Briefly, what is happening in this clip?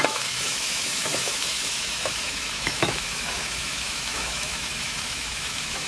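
Mixed vegetables (peppers, carrots, onion, tomatoes) sizzling as they are stir-fried in a frying pan with a wooden spatula: a steady hiss.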